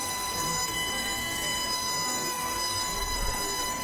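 Steady background hiss of a home screen-recording setup, with a thin continuous electrical whine from the microphone and computer. A faint low bump is heard about three seconds in.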